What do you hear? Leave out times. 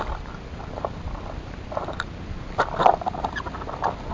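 Close scratchy rustling and handling noise with a few sharp clicks or knocks.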